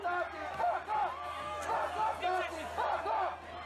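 Crowd of protesters shouting and yelling over one another during a street brawl, many voices overlapping at once.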